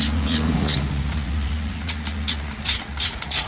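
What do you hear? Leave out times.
Hand socket ratchet clicking in quick bursts as it runs the intake manifold bolts down snug on a small-block V8 before torquing.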